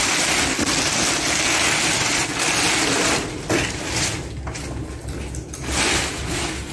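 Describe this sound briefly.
Plastic sheeting crinkling and rustling in uneven bursts as it is pulled off a photocopier by hand.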